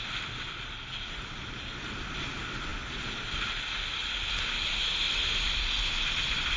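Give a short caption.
Small motorcycle riding at speed, its engine running steadily under heavy wind buffeting on the bike-mounted camera's microphone.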